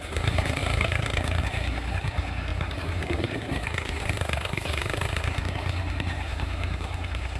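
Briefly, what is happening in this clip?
IMT 558 tractor's diesel engine running steadily under load as it pulls a three-furrow 11-inch plough, a low rumble that fades slightly as the tractor moves away.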